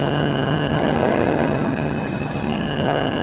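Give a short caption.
New York City subway train coming into a station, a loud steady rumble of the train on the rails.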